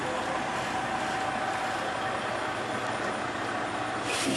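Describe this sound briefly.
Heavy truck-and-trailer machinery running.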